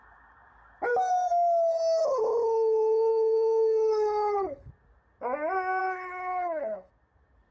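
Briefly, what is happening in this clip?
Alaskan Malamute howling in response to an ambulance siren.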